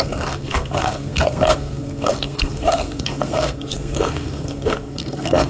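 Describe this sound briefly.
Close-miked chewing of crunchy raw seafood.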